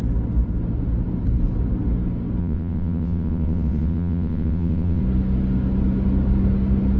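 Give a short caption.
A vehicle engine running at a steady pitch over a heavy low rumble.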